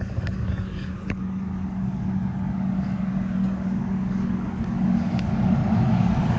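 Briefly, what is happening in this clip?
Road traffic passing on a wet highway: tyre and engine noise swelling and fading several times over a steady low engine hum.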